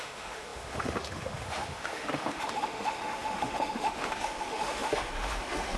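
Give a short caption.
Water trickling and dripping, with many small drops and splashes.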